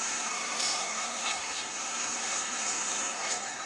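Small electric blower forcing air through a pipe into a charcoal pit forge, running with a steady whine and rush of air, then switched off near the end and winding down in pitch. A few sharp clicks sound over it.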